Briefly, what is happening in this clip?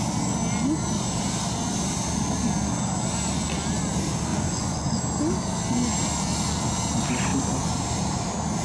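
Motors and propellers of two radio-controlled paramotor models flying overhead, a steady high whine that wavers slightly in pitch as they pass.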